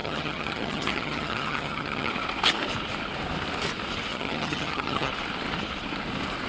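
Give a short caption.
Mountain bike ridden along a snowy forest trail: a steady rush of wind on the microphone and tyre noise, with a few sharp rattles and knocks from the bike over bumps.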